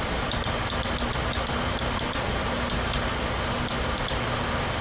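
Quick, light clicks from a computer pointing device as paint is dabbed on screen: about a dozen in the first two and a half seconds, then a few sparser ones, over a faint steady high whine.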